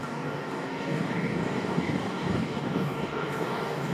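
Freightliner Class 70 diesel locomotive approaching with its train, the engine running steadily with a thin, steady whistle over it.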